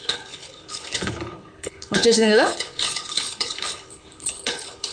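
Steel spoon stirring milk in a stainless steel bowl to dissolve sugar, with repeated scraping and clinking against the bowl. A brief voice sound, the loudest moment, comes about halfway through.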